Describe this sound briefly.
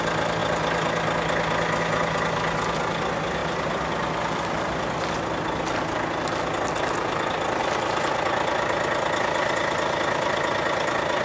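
Volvo FH500's 13-litre straight-six Euro 6 diesel idling steadily.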